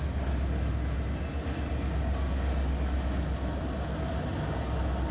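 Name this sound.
model train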